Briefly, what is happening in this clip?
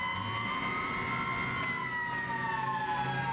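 Fire truck sirens heard from inside the ladder truck's cab.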